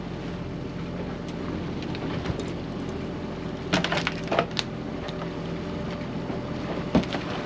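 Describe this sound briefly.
Small boat's engine running steadily at low revs, with scattered knocks and clatters from crab pots being handled.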